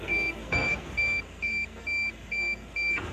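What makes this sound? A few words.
excavator alarm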